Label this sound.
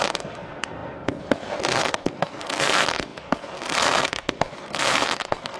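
firework cake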